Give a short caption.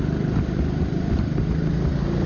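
Go-kart engine running hard around the track, its note rising and falling through the corners.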